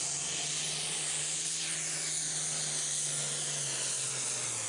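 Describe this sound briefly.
International 3688 Super Farm pulling tractor's turbocharged diesel running flat out as it drags the weight sled, with a high turbo whistle and hiss above the engine note.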